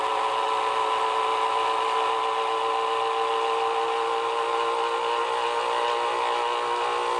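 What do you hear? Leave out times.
Small electric knife motor running flat out, belt-driving a generator pulley: a steady high whine of several tones that creeps slightly up in pitch as the voltage is raised. It is being overdriven on up to 120 volts, close to the point where it starts to smoke.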